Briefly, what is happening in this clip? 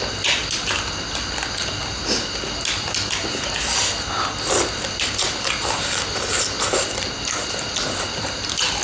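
Close-up chewing and crunching of green papaya salad and raw vegetables, a run of irregular crisp crunches and clicks.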